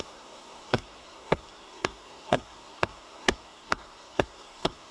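A steady series of sharp knocks, about two a second, made by tapping on a concrete block sitting on a concrete paver to nudge it level.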